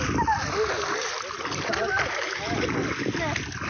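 Feet splashing and sloshing through shallow river water as children wade.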